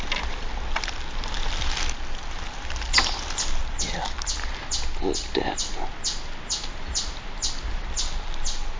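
Footsteps and rustling through dry leaf litter with handling rumble on the camera. From about three seconds in, a high, falling chirp repeats about three times a second.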